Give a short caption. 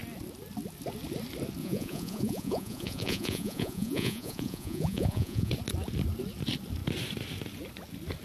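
Gas bubbling up through the shallow water of a mineral spring vent: a steady run of quick gurgling pops.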